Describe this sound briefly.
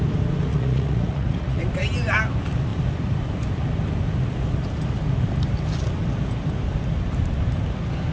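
Steady low outdoor rumble of wind and distant vehicle noise.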